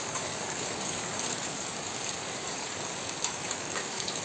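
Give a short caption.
Heavy nor'wester rain pouring onto a paved road, a steady hiss.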